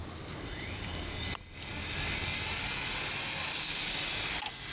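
Radio-controlled car speeding past: a high motor whine that rises in pitch and swells about two seconds in, then holds loud.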